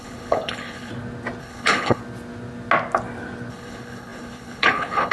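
Several sharp metal clinks and knocks as tools and the part-off blade holder are handled at a metal lathe's tool post, over a faint steady hum.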